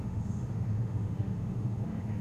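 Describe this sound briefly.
Deep, steady rumble of a jet airliner's engines climbing away overhead, with faint bird chirps now and then.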